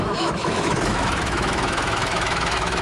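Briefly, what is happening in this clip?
Tractor engine being started.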